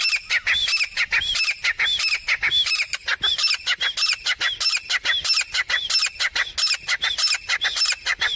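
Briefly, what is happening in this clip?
Grey francolin calling: a few single calls.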